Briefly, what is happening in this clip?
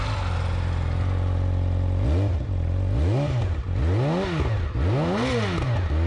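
Yamaha YZF-R6's inline-four engine, a conventional-crank four rather than a crossplane, idling steadily.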